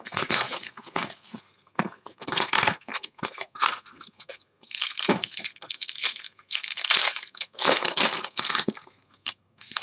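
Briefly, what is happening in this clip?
Plastic wrapping on a pack of football trading cards being torn open and crinkled by hand.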